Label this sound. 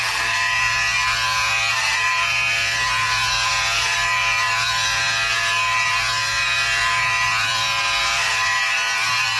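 hair clippers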